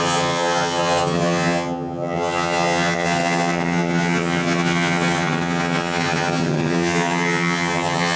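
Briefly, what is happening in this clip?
Mud trucks' engines revving hard as they plow through a mud pit, the engine note climbing and falling again and again as the throttle is worked.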